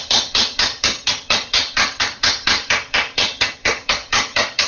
Sound effects > Human sounds and actions
Applause 8 (clapping arm)
Applaud, clap, clapping, FR-AV2, individual, Rode, solo, Solo-crowd, Tascam, XY